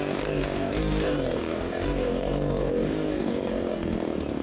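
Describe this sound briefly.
Stihl 090 two-stroke chainsaw running and revving as it rip-cuts lengthwise along the top of a large spruce log, with the pitch shifting under load.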